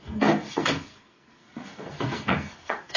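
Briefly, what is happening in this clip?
Hammer blows knocking on a large wooden tree-trunk slab: scattered single and paired strikes.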